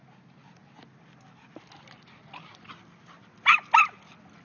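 A dog barks twice in quick succession about three and a half seconds in: two short, loud barks.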